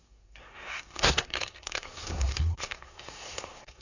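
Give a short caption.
Baking parchment crinkling and tearing as it is peeled away from a freshly baked chocolate sponge sheet, in repeated rustling bursts.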